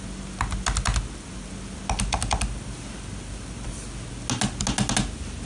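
Trackpoint buttons on a ThinkPad's Alps replacement touchpad being pressed: faint, soft clicks in three quick runs of four or five presses, spaced a second or two apart.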